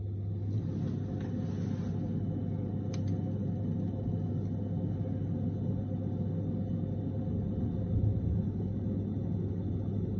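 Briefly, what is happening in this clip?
Atron wall-mounted gas boiler starting up on battery power through a pure-sine inverter.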